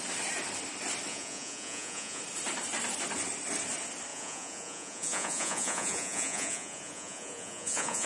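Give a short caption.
Corrugated paperboard partition assembler machine running.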